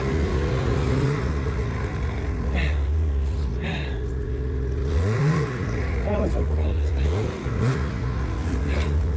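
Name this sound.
snowmobile engine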